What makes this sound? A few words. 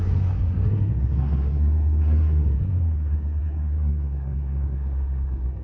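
truck engine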